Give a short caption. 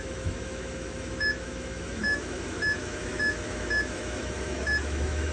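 Key-press beeps from an in-clinic blood chemistry analyzer's touchscreen keypad.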